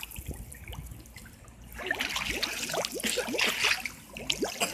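Pool water heard through a phone's microphone held underwater: a muffled low rumble, then from about two seconds in a busy run of bubbling and gurgling.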